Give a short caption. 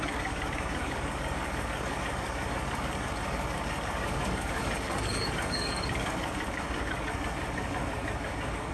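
Ruston-Bucyrus 10-RB cable-operated face shovel working, its engine running steadily under load. Sharp metallic clanks come through now and then as it digs.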